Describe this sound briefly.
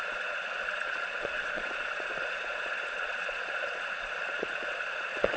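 Mountain stream rushing and gurgling steadily over rocks.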